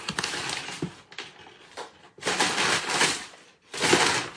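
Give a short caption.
Brown kraft packing paper and a cardboard shipping box being handled and pulled apart, rustling and crinkling in irregular bursts with scattered sharp crackles and knocks.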